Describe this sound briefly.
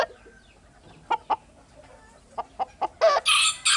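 Hens clucking and cackling in quick runs of short notes.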